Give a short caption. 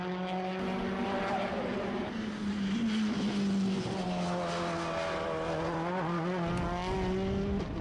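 Ford Focus BTCC touring car's engine running hard as it laps the circuit: a loud, steady high engine note that steps and dips in pitch several times.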